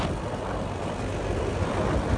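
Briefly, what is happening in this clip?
Wind buffeting the microphone of a scooter riding at speed, a loud steady rush with heavy low rumble, mixed with the scooter's engine and tyre noise on the road.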